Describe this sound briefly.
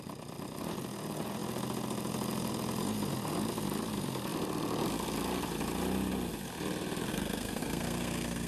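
Engine of a large radio-controlled Yak 55 aerobatic model airplane running steadily close by.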